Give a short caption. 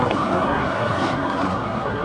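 Street traffic noise.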